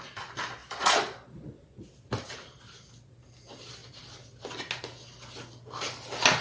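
Small cardboard box being handled and opened by hand: scrapes and rustles of the cardboard flaps with a few knocks, including a sharp click a little under two and a half seconds in and busier handling near the end.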